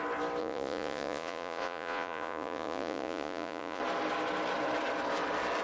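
A pack of NASCAR stock cars' V8 engines running together at steady high revs through a corner, a loud, dense, sustained drone.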